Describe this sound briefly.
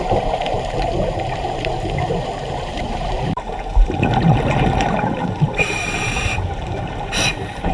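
A dive boat's motor running at speed, with wind and spray on the microphone.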